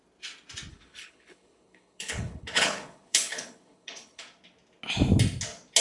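Thin sheet-metal cabinet parts knocking and scraping as a flimsy top bracket is fitted onto the filing cabinet's frame by hand. The heaviest clanks come about two seconds in and again around five seconds in.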